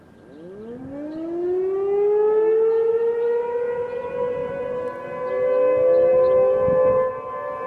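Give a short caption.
Outdoor warning siren sounding its test signal in the distance.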